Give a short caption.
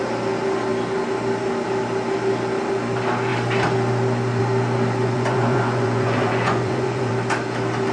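Wood lathe running slowly while a Forstner bit bores into a pepper mill blank.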